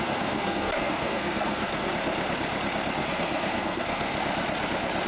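Toyota Land Cruiser BJ73's diesel engine idling steadily, with one sharp click about half a second in.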